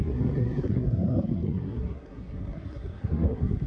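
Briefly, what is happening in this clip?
A small fishing boat's motor running steadily with a low hum, under gusts of wind buffeting the microphone.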